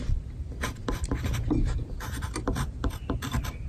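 Carpenter's pencil writing on a wooden board: a run of short, irregular scratchy strokes as pitch labels are pencilled beside marked rafter cut lines.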